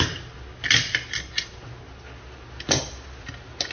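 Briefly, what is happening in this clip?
Scattered clicks and metallic clinks as a horseshoe-shaped bicycle frame lock is handled: its steel shackle and cable end, key and small metal parts knocking and clinking at irregular intervals.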